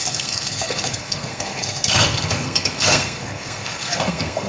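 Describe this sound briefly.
Tap water running into a stainless steel sink as dishes are washed and rinsed by hand.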